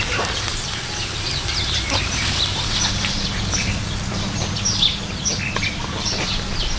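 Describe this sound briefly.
Chickens clucking, with a rooster crowing a few times, amid many quick high chirps and scattered clicks over a low steady hum.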